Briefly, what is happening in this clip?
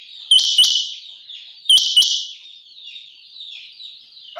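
Female rain quail calling.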